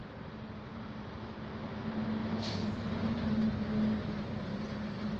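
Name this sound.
truck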